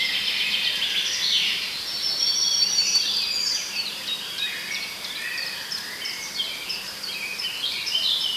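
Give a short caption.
Several songbirds singing over one another in a busy chorus of overlapping phrases and fast trills.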